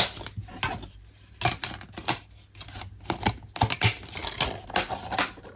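Sharp plastic clicks and clatter as DVDs are pressed onto and lifted off the centre hubs of a two-disc plastic DVD case and the case is shut, in irregular bursts with the loudest clicks between about three and a half and five and a half seconds in.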